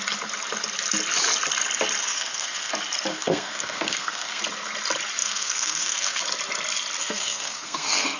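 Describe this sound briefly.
Tap water running into a stainless steel sink.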